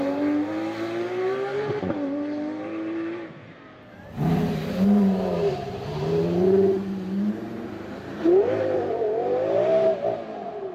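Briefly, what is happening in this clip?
Porsche Carrera GT's 5.7-litre naturally aspirated V10 revving hard in several short clips.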